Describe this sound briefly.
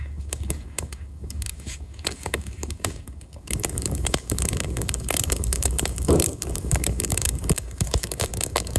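Wood fire of pine cones and softwood lumber crackling and popping, with sharp snaps coming thick and fast over a low rumble.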